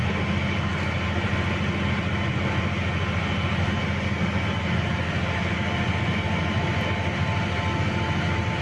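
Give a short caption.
Olive oil mill machinery running steadily: a constant low hum with an even mechanical hiss over it, unchanging throughout.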